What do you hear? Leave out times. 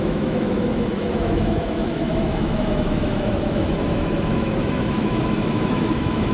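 R188 subway train pulling into the station and braking: a loud, steady rumble of wheels on rail with a whine that falls in pitch as it slows.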